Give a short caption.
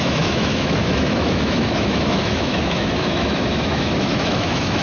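Freight cars of a mixed freight train rolling past at close range: a loud, steady rumble and rattle of wheels on rail, with wheel clicks over the rail joints.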